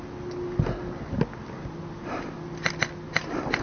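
Scattered sharp clicks and snaps of airsoft gunfire: a few single shots spread out at first, then coming closer together in the second half.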